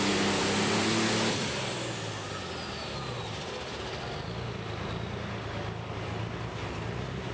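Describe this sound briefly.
Turbocharged diesel pulling tractor at full throttle on a pull.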